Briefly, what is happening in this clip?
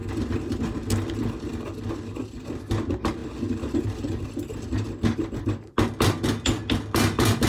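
Stone pestle grinding dried herbs in a marble mortar: a steady gritty scraping dotted with small clicks.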